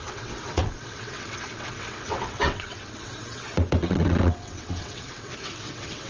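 Mushroom caps being handled over a small glass bowl with a paper towel: a few light knocks, then a louder clatter about three and a half seconds in, over a steady faint hiss.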